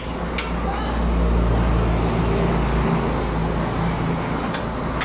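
A steady low machine hum, swelling about a second in and easing off after about three seconds, with a few sharp metallic clinks of a hand wrench on the engine's front-end fittings, twice near the start and twice near the end.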